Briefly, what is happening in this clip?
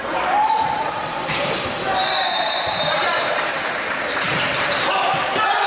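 Indoor volleyball play in a reverberant sports hall: the ball is struck and bounces repeatedly, and sneakers give short high squeaks on the court floor several times. Players and spectators call out throughout.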